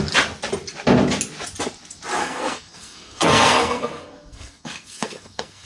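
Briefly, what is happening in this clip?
Sheet-metal furnace panels and a cut strip of sheet metal being handled.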